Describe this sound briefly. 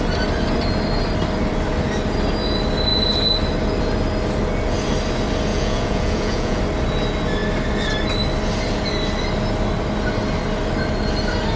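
Coal train cars rolling slowly past, with short high squeals from the wheels over a steady rumble.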